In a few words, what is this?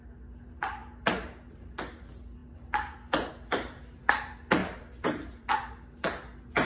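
table tennis ball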